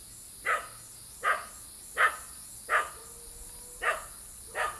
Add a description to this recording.
Walking in a small way, traffic sound, Cicada sounds, Dogs barking, birds, Sony PCM D50+ Soundman OKM II